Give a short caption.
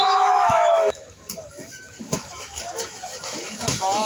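Pool water splashing and sloshing as players move and jump in a shallow pool during a biribol rally, with scattered sharp slaps.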